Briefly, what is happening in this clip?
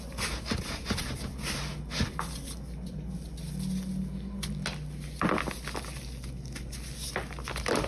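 Dried paste balls of Ajax cleanser powder mixed with Pine-Sol and Palmolive crunching and crumbling in gloved hands, with the soft hiss of powder being rubbed and sifted in a plastic tub. Sharp crackles come in clusters.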